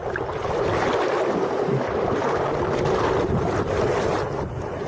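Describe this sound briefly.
Shallow river water flowing and sloshing, with wind noise on the microphone.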